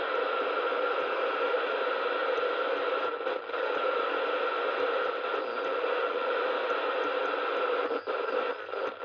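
CB radio receiver hissing with steady band-limited static, a faint steady tone running through it, as the rotary channel selector is turned through the channels. Small clicks sound here and there, with brief drops in the hiss.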